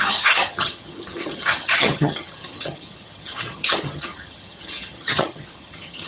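Knife scraping the scales off a whole fish: short scraping strokes at an uneven pace, the louder ones about every one and a half seconds.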